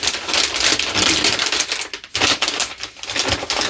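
Plastic packaging bags crinkling and rustling as they are rummaged through for loose screws, with small clicks and knocks mixed in.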